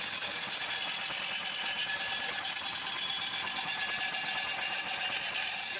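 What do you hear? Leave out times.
Motor-driven wood lathe running while a hand chisel cuts into a spinning log, a loud steady hiss of wood being shaved over the hum of the motor.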